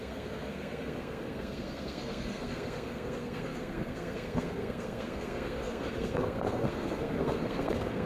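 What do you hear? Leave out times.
Road and engine noise inside a moving car's cabin: a steady rumble and hiss.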